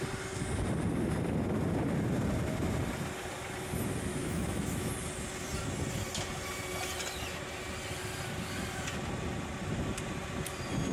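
Machinery running with a steady hum over a low rumble, a few clicks partway through, and two short high beeps near the end.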